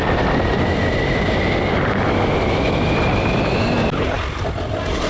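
Honda Grazia 125 cc scooter accelerating, its engine and drive whining in a slowly rising pitch over wind rush on the helmet-mounted microphone. About three and a half seconds in, the whine stops and the sound drops as the throttle is eased.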